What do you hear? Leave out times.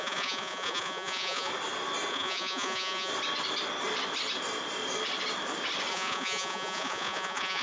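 Red-vented bulbuls chirping in short, quick clusters of high notes, repeated throughout, over a steady thin high-pitched tone.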